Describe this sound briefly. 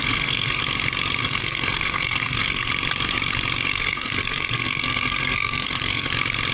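1918 Indian racing motorcycle's engine running steadily at speed, heard from the handlebars with wind rushing past, and no let-up or gear change.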